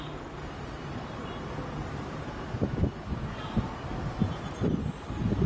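WDM3A diesel-electric locomotives (ALCO-design engines) running light with a steady engine rumble. Irregular low thumps come more often in the second half.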